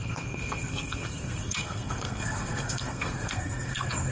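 A metal spoon clinking against a glass sauce bowl and steel tray in a string of sharp clicks, the loudest about one and a half seconds in. A chicken clucks faintly in the background.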